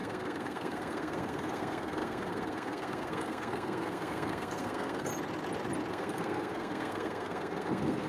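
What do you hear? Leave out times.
Massey Ferguson 65 tractor engine running steadily under way, heard close to its exhaust stack.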